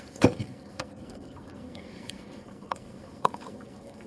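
A few faint knocks and clicks as a just-landed white crappie is handled and unhooked on the rod. The loudest knock comes about half a second in, over a low steady background.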